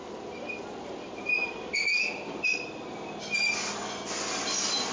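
Keihan 2600-series electric train braking to a stop at a platform, squealing four times in short high-pitched squeals over the running noise, then a burst of hiss near the end.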